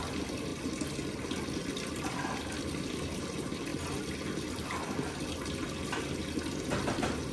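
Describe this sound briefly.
Steak sizzling steadily in a hot frying pan, a continuous crackling hiss.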